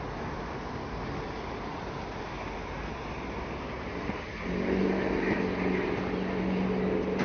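Steady background noise of road traffic; about four seconds in, a low, steady engine hum starts and the sound grows louder, holding at one pitch.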